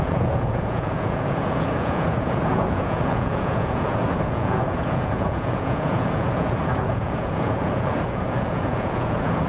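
Steady road and engine noise of a car driving at speed, heard from inside the cabin.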